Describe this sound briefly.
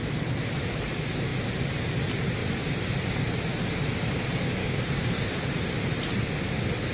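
Rushing water of a shallow rocky river and small cascade, a loud steady noise.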